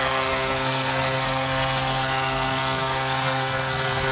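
Ice hockey arena goal horn sounding a steady, sustained chord over a cheering crowd, right after a goal is scored.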